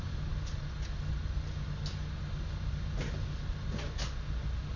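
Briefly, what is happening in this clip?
A steady low mechanical drone.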